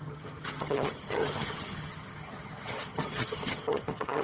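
Irregular light knocks and clicks of a skid steer's belt cover being pushed into place and handled with a screwdriver, the loudest knock near the end.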